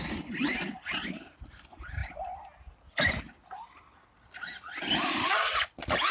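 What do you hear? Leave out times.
Brushless electric motors of Traxxas RC monster trucks whining in short bursts that rise and fall as the throttle is worked.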